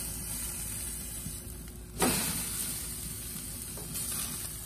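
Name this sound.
sizzling steak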